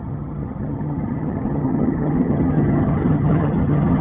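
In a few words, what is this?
steam train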